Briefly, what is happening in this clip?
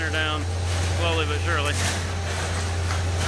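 Concrete boom pump truck running at a steady low drone as it pushes concrete through the line, with scattered knocks and clacks from the pumping.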